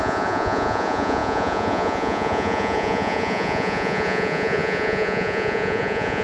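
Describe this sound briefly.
EP2K electric locomotive departing with a passenger train and passing close by.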